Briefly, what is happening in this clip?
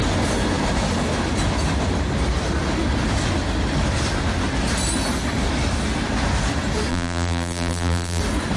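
Coal train's hopper cars rolling past steadily: a loud, continuous rumble of wheels on rail, with irregular sharp clicks and clanks scattered throughout.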